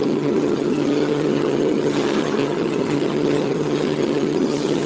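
Steady rolling noise of a bicycle riding over paving slabs, with road traffic alongside; a passing vehicle swells up briefly about two seconds in and again near the end.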